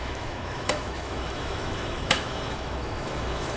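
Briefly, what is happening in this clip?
Fingers mashing and mixing rice with curry on a steel plate.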